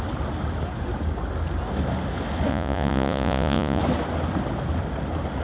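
Wind rumbling and buffeting on the microphone over the steady wash of a calm sea at a rocky shore.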